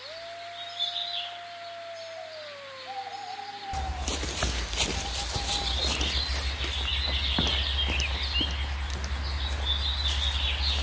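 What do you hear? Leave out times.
Songbirds singing in woodland.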